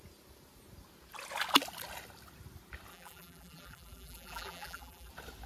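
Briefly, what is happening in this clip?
Pond water splashing and sloshing as a man wades through it, feeding a mesh fishing net into the water by hand.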